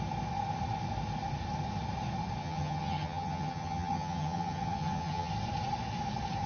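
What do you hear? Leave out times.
Flex-shaft rotary carving tool running steadily with a constant high whine, its small bit grinding into a basswood hummingbird wing.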